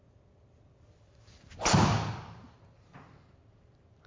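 A Titleist TSR3 titanium driver striking a golf ball in an indoor hitting bay: one sharp crack just under halfway through, with a tail that dies away over most of a second, and a faint knock about a second later.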